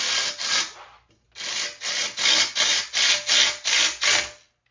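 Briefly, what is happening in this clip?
Hand tools working on the motorcycle: several bursts of rapid ratchet-like clicking, broken by short pauses.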